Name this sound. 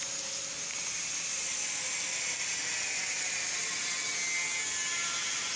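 packing machine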